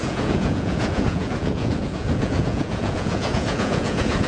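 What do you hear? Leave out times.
Two GWR Castle class 4-6-0 steam locomotives working hard at the head of a train up a steep gradient, heard through an open carriage window: a steady din of exhaust, wheel clatter on the rails and wind.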